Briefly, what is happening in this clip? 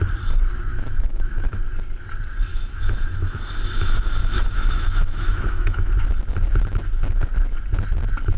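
Wind buffeting a GoPro's microphone during a fast mountain-bike descent, over the constant rumble and rattle of the YT Capra's knobbly tyres and frame on a loose gravel and rock trail. A higher whirring rises and falls in a few stretches.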